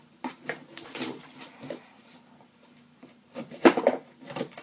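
Cardboard box being handled and opened: scattered scrapes and knocks, then scissors cutting into the cardboard, with a loud cluster of snips and scrapes about four seconds in.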